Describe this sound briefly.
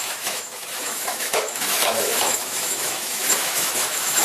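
Latex twisting balloons rubbing and squeaking as they are handled and twisted together.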